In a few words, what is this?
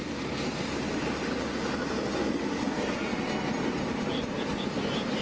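freight train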